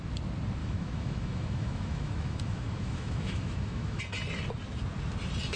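A steady low rumble with a few sharp clicks scattered through it: a metal ladle stirring and clinking in a stew pot on a wood fire.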